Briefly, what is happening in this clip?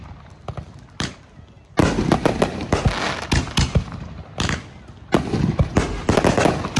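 Aerial fireworks bursting in a dense finale barrage: rapid sharp booms one after another, with crackle between them. There are brief lulls a few times.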